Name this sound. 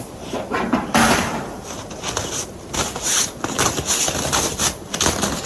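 footsteps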